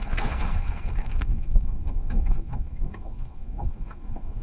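Strong wind buffeting the microphone on a small boat, a loud, uneven low rumble, with a brief hiss in the first second and a half and a few light clicks.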